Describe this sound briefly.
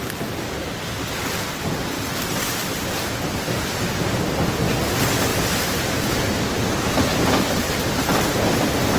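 Typhoon eyewall wind roaring steadily through palm trees in driving rain.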